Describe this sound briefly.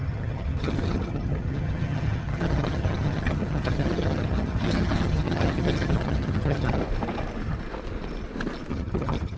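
Giant Trance Advanced Pro 29 mountain bike rattling and clattering over a rough dirt trail, tyres crunching on rock and gravel, with wind buffeting the microphone.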